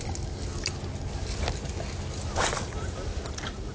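Light handling sounds of spinning rods and reels being worked: a few faint clicks and one brief swish about two and a half seconds in, over a low steady rumble.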